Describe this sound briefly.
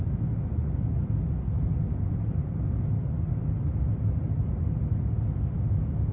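Airliner cabin noise in flight: a steady low rumble of the jet engines and airflow, without change.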